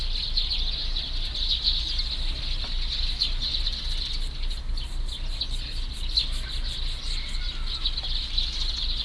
Small village, Birds singing, Crowing sound, Dogs barking, A group of elderly tourists